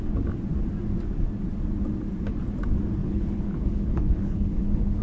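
Bow-mounted electric trolling motor running with a steady hum, over a low rumble, with a few faint ticks.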